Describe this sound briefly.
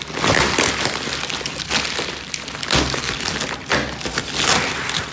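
Bubble wrap crinkling and crackling in irregular sharp crackles as it is cut open, pulled off a small parcel and spread flat.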